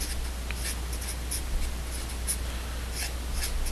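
Felt-tip marker writing a word in a string of short, faint scratching strokes.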